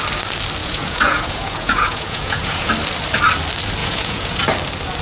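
Egg-coated sanxian doupi (bean-skin batter) sizzling steadily on a large flat griddle pan, with a few short clinks and taps from the metal spatula as the cook works the skin.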